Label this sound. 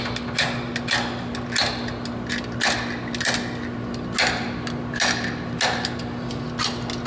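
knife scraping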